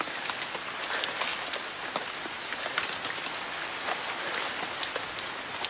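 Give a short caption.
Heavy rain falling: a steady hiss with a dense patter of drops.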